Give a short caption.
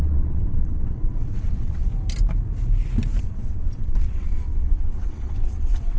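Road and drivetrain rumble inside a moving Maruti Suzuki Grand Vitara's cabin, easing as the car slows from about 80 km/h to walking pace.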